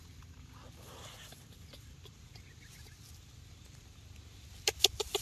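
A chicken clucking, a quick run of about six short clucks within under a second, near the end, over a steady low outdoor rumble.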